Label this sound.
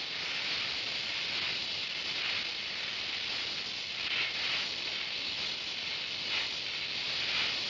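welding torch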